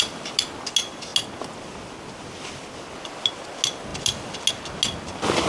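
Sharp, light clicks at an even pace of about two and a half a second: five, then a pause of about two seconds, then five more. Just before the end a steady rustling noise begins.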